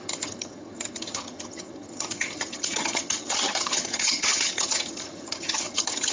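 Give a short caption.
Thin plastic wrapping strips crinkling and tearing as they are peeled off a Toy Mini Brands capsule ball.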